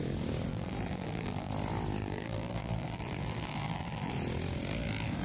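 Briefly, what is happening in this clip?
Motocross dirt bikes revving hard as they ride past close by one after another, their engine notes rising and falling in pitch as each one comes and goes.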